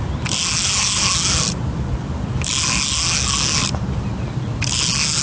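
Spinning reel being cranked in three bursts of a second or so, its gears whirring, while a small hooked fish is reeled in.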